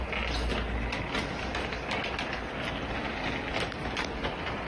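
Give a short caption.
Toy electric train, a three-rail diesel locomotive pulling a boxcar, running around its track: a faint steady motor whir with irregular light clicks from the wheels on the rails.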